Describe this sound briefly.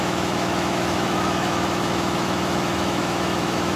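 Richpeace 12-head flat embroidery machine running steadily on a test stitch-out, its needle heads stitching in a continuous mechanical drone.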